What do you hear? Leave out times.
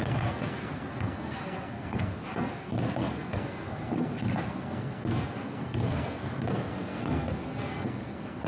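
Aerial fireworks shells bursting in a rapid, irregular series of booms, each trailing off in echoes.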